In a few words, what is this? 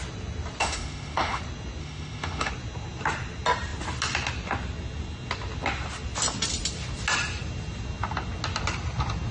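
cot legs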